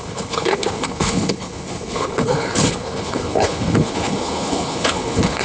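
Scattered light clicks and knocks of handling and movement around a car's open door, over a faint outdoor background.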